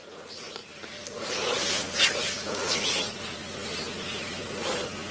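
Hands rubbing and massaging an oiled bare back, an irregular rough rubbing noise with a few brief louder scrapes. A faint steady low hum runs underneath.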